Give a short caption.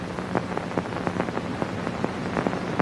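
Crackle and pops of an old, worn film soundtrack over a steady hiss and low hum.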